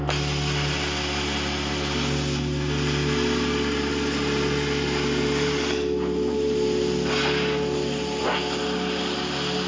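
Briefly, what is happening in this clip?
Plasma cutter running on 220 V at 32 A with 60 PSI air, cutting 14-gauge steel plate: a steady hiss of the air and arc.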